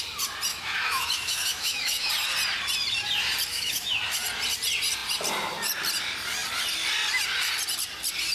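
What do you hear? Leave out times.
A group of black-headed caiques squealing and screeching over one another without a break: many high-pitched calls overlapping.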